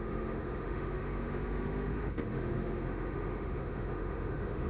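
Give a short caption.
A 2018 Yamaha MT-10's crossplane inline-four engine runs loud through a Dominator de-cat link pipe, with the catalytic converter removed, as the bike rides under steady throttle.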